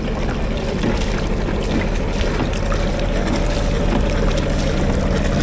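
Small sailboat's motor running steadily at low speed while the boat motors along, with a few light clicks and knocks.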